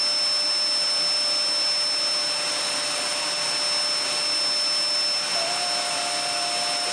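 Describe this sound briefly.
Hoover bagless cyclonic vacuum cleaner running steadily with a high whine under heavy suction, its airflow blocked so the vacuum gauge sits in its red zone.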